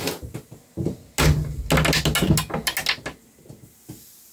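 Knocks and clicks inside a small yacht cabin: one heavy thunk about a second in, then a quick run of sharper knocks and clicks for under two seconds, and a few faint taps after.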